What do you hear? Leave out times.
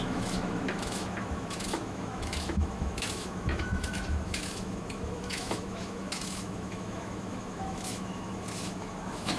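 Garlic being grated on a small handheld metal grater over a steel plate.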